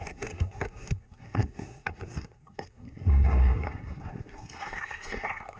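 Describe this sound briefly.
Underwater.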